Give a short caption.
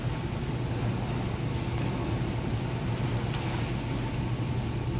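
Swimmers splashing through freestyle laps in an indoor pool, over a steady low hum.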